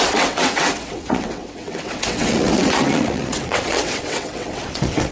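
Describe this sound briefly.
Plastic wrapping crinkling and crackling in short bursts as it is pulled and torn open by hand.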